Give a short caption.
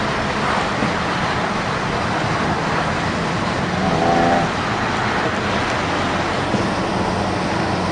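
Steady road and engine noise heard inside the cabin of a moving car.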